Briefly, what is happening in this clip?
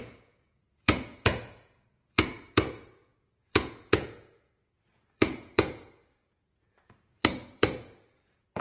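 Hammer striking a metal stair tucking tool, driving carpet into the crease between tread and riser.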